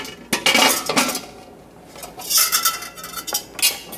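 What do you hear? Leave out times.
Stainless steel bowl of a commercial planetary mixer being seated on its bowl arms and the wire whisk fitted onto the beater shaft: a run of metal clanks, scrapes and clinks in clusters.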